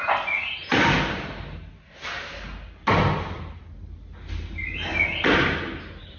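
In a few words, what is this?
exercise movement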